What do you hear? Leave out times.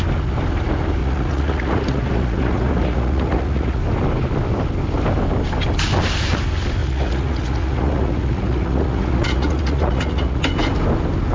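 Wind buffeting the microphone over the steady low drone of a boat under way, with water rushing along the hull.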